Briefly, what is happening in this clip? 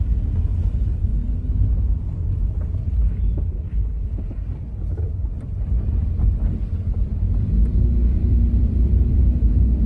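Steady low rumble of a car's engine and tyres heard from inside the cabin while driving on a wet, potholed road.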